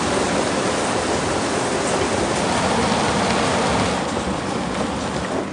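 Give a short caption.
Steady rain falling on a sailboat's deck and hatches, heard from inside the cabin.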